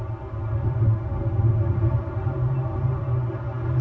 Maribor, Slovenia - one square meter: handrail support poles, first pair
a series of poles along the riverside that once supported handrails for the now-overgrown staircase down to the waters edge. the handrails are gone, leaving the poles open to resonate with the surrounding noise. all recordings on this spot were made within a few square meters' radius.